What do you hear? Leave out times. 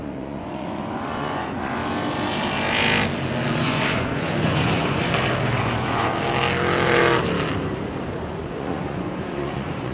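A field of classic-bodied dirt-track race cars running laps, their engines rising and falling in pitch as they pass.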